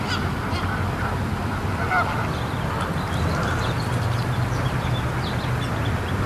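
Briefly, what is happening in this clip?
Geese honking now and then over a steady outdoor background hum, with small birds chirping.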